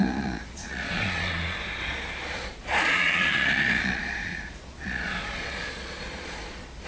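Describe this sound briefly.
A man's deep, audible yogic breathing during a seated forward bend.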